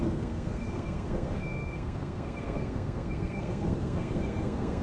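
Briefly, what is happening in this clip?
Railcar mover running while it moves an R77E electric locomotive along the track, its warning beeper sounding an even, high repeating beep.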